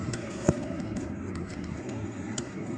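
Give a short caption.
Steady background hum with a few short, sharp handling clicks scattered through it.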